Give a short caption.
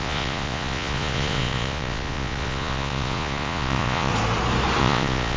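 City street traffic: vehicle engines running steadily as cars and other road vehicles pass.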